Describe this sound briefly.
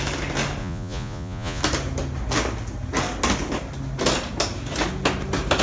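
Footsteps and handling noise of a walking person: irregular soft taps and clicks.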